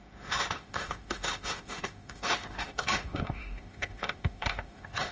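Irregular small clicks and scrapes of hands handling a laptop SSD seated in a USB drive adapter, with one sharper click near the end.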